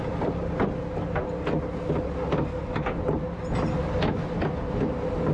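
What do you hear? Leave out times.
Fishing boat's engine running with a steady drone.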